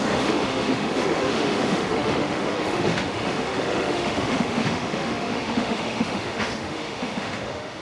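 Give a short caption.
Container flatcars of a freight train rolling past, a steady loud rumble and clatter of steel wheels on the rails.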